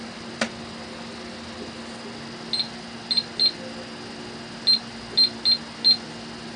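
Pink toy cash register's built-in calculator beeping as its keys are pressed: about eight short, high beeps at uneven spacing in the second half. Before them, two sharp plastic clicks about half a second and half a second in.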